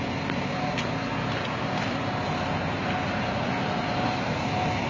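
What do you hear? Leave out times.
Fire engine running steadily.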